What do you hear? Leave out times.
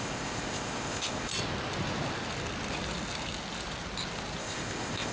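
Food frying in a skillet over a wood campfire.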